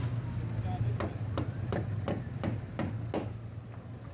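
Hammer blows: a run of seven sharp strikes at about three a second, then a heavier knock near the end, over a steady low hum.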